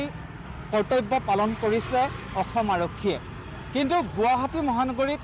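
A man speaking, with a steady low vehicle hum beneath the voice.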